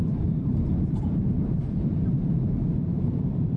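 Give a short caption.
Steady low rumble inside an Airbus A330-300 cabin on approach, the engine and airflow noise heard from a seat over the wing with the flaps extended.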